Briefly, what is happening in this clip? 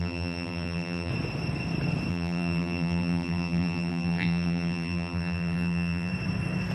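Steady drone of insects in the forest, two high continuous tones over a low steady hum.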